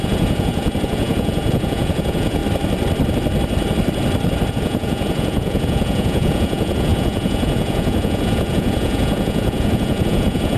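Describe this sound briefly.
CH-47 Chinook twin-rotor helicopter heard from its open door while hovering low: loud, steady rotor and turbine noise with thin steady whines running through it.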